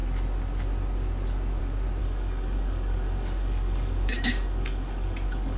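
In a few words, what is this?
cutlery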